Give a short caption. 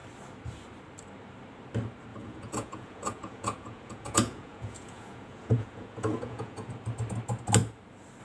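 Large tailor's shears snipping through thin chiffon fabric on a tabletop: short, irregular snips and clicks coming in several runs with brief pauses between them.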